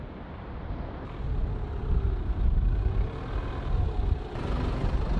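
A London black cab's engine and tyres as it comes along the road and pulls up close by. The sound swells about a second in and then stays loud and steady.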